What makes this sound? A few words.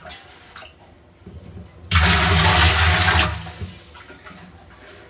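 pouring water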